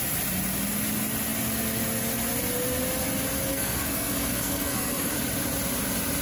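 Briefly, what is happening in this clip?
Street sweeper truck working: its engine running.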